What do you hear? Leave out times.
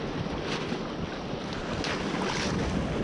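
Wind buffeting the microphone over sea waves washing, with a few brief splashes as a gill net is pulled through the water.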